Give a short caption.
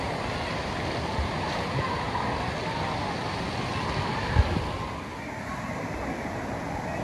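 Water pouring and spraying down from a children's water-play structure onto the pool: a steady rushing splash, with a crowd's voices in the background.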